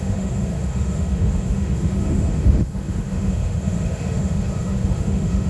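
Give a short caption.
Steady low rumble of jet aircraft on an airport apron, with faint steady whining tones above it.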